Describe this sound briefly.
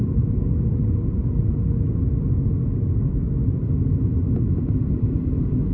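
Inside the cabin of a Boeing 737-900ER on final approach: a steady low rumble of airflow with a faint constant hum from the CFM56-7B turbofan engines.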